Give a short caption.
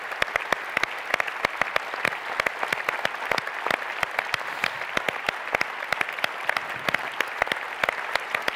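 A large audience applauding: a dense, steady standing ovation of many hands clapping.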